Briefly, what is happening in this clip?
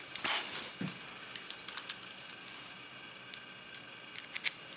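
Sharp metallic clicks, snaps and scrapes from a small brass wafer-tumbler padlock being handled and worked with picking tools.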